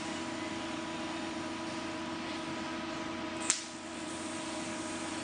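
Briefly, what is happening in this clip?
MIG welder arc crackling and hissing steadily as sheet steel is welded on a car body.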